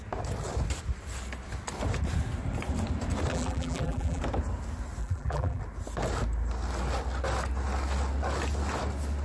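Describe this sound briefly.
Stain roller on an extension pole and footsteps working over wooden porch decking: scattered knocks and scuffs.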